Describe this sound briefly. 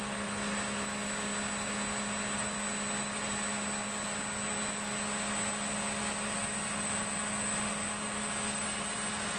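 Porsche 911 GT3 Cup race car's flat-six heard from inside the cockpit at full throttle.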